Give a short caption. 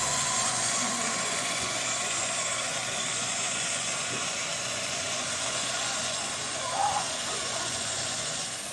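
1:14 scale radio-controlled Tatra 130 model truck driving, its drive giving a steady mechanical whine.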